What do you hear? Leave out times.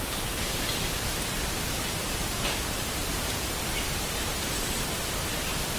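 Steady hiss of the recording's background noise, with a few faint clicks scattered through it.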